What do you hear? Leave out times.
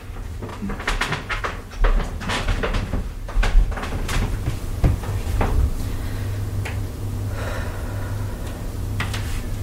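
Footsteps with scattered small knocks and clicks, irregularly spaced, over a faint steady low hum.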